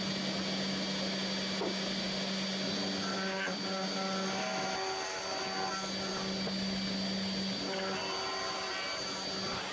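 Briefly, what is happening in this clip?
DeWalt DWP611 compact router running at about 9,900 rpm as the spindle of a hobby CNC machine, its 1/8-inch bit milling a white plastic sheet at a slow feed. Higher tones from the machine's axis drive motors start, stop and change pitch now and then as the cutter moves along its path.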